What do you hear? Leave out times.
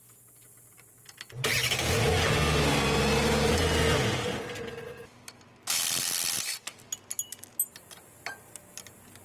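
Hand tools working the bolts of a truck drive shaft's universal-joint flange: a ratchet wrench clicking in a fast run, clinks of wrenches on bolts, and a few louder bursts of mechanical noise.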